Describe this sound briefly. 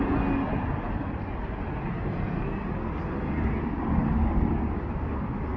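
Busy city street ambience: a steady low rumble of traffic mixed with the general noise of the area.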